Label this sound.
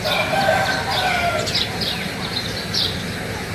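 rooster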